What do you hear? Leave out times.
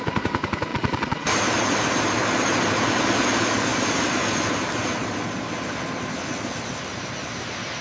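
Helicopter rotors and turbine engines running.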